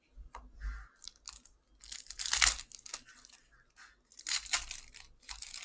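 Plastic-foil hockey card pack wrappers being torn open and crinkled by hand, in several short crackly rips.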